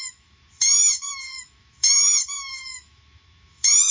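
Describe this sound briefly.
Squeaky toy squeaking over and over, played back from a laptop's speakers.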